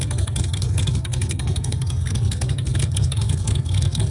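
Two drag-race cars' engines idling loudly side by side at the starting line: a deep, steady rumble with rapid, uneven exhaust pulses.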